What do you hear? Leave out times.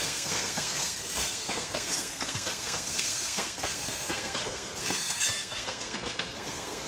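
Freight train wagons rolling past on the rails: a steady rumble and clatter of wheels over the rail joints.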